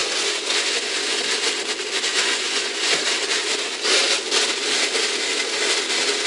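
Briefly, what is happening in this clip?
A thin plastic bag crinkling and rustling as it is handled around a sink drain pipe.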